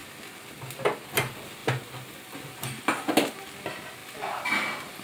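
Marinated chicken sizzling faintly over an open flame on a stainless steel grill, with a run of sharp metallic clinks and knocks in the first three and a half seconds, like pots and utensils being handled.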